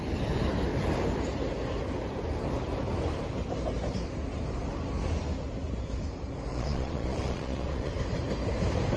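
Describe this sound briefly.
Empty autorack freight cars rolling past close by, with a steady rumble and clatter of steel wheels on the rails.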